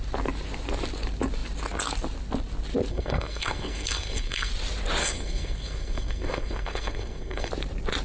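Close-miked eating sounds: biting into and chewing a large piece of soft, sauce-covered bread, with irregular mouth clicks and smacks and a few louder bites.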